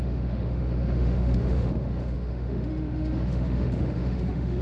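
Steady engine and road noise of a moving car heard from inside the cabin: a continuous low drone.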